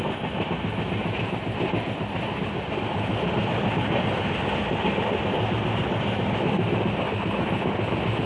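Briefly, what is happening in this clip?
Indian Railways passenger train running along the track: steady noise of the coaches' wheels on the rails, loud and close, heard from an open coach window.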